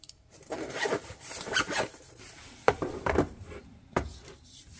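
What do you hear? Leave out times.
Rubbing, scuffing and scattered knocks and thumps of someone pulling off boots and moving about inside a camper van, with a few sharp clicks of rocker switches later on.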